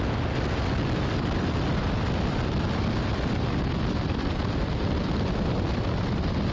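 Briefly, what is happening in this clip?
Honda K24 four-cylinder engine of an Exocet kit car running hard on track under a loud rush of wind.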